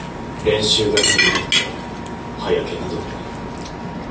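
Metal fork and knife clinking and scraping against a ceramic plate as they are laid down, a quick cluster of clinks between about a half and one and a half seconds in.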